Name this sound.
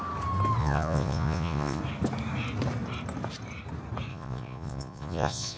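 dog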